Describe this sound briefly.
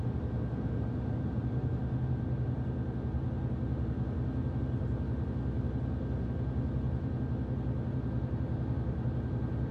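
Regional bus driving along, heard from inside the passenger cabin: a steady engine hum with road noise.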